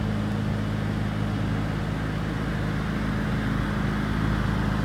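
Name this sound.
car engine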